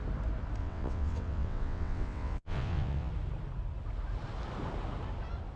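Sea waves breaking and washing up the beach, with wind rumbling on the microphone. The sound drops out for an instant about halfway through.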